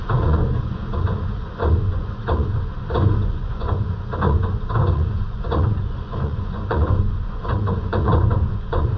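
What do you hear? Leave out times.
Heavy rain falling: many irregular drops tapping close by over a steady low rumble.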